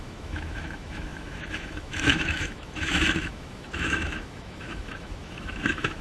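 A mouse moving inside a live trap: a few short scratching, rustling bursts, the loudest about two to four seconds in, with light clicks of its body and claws against the trap.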